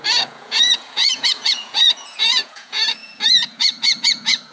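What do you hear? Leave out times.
Sintar rails calling.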